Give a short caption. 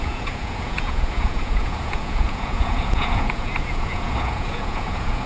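Wind buffeting the microphone of a camera on a moving bicycle, a gusting low rumble, with a faint hiss of tyres rolling on pavement and a few small rattles.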